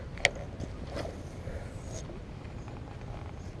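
Light handling clicks from a fishing rod and spinning reel over a quiet background, with one sharp click about half a second in and a fainter one about a second later.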